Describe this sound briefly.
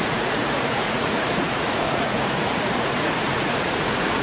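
Creek water rushing over rocks in a steady, even rush.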